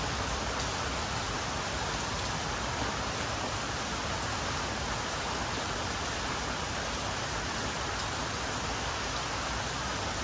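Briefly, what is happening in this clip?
Rain falling steadily, an even hiss that holds the same level throughout.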